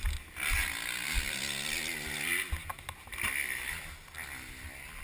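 Yamaha YZ125 two-stroke dirt bike engine running at low speed, its pitch rising and falling with the throttle, with wind thumping on a helmet-mounted microphone.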